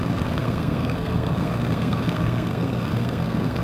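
Hand-held Bunsen burner flame running, a steady rushing noise with a low hum beneath it.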